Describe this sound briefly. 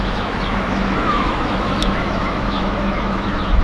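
Outdoor street ambience: birds chirping in short, high, falling notes, repeated many times, over a steady low rumble of traffic and wind.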